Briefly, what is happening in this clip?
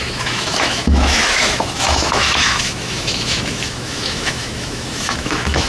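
A rulebook being opened by hand.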